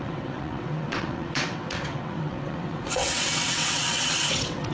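A few light clicks, then a sudden hiss that lasts about a second and a half and fades out.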